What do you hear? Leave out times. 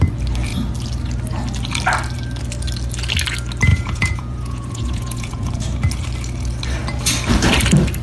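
A domestic duck dabbling in water and food bowls: small splashes and drips of water, with its bill clicking against the ceramic bowls.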